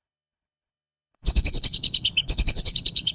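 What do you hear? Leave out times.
Whistling duck (belibis) calls: bursts of high, rapid chattering whistles.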